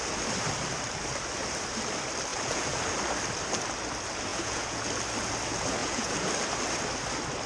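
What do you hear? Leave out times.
Whitewater creek rushing over rapids around an open canoe: a steady, even rush of water.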